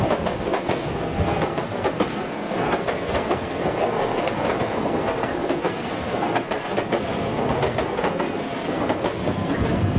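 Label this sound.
freight train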